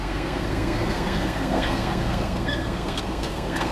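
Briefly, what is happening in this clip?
Toyota LandCruiser 100 Series engine running steadily at low revs as the four-wheel drive crawls down a steep, rutted dirt track.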